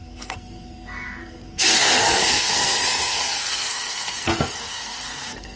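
Tomato puree sizzling in hot oil in a steel pot, starting suddenly about two seconds in and slowly dying down. A single knock sounds near the end.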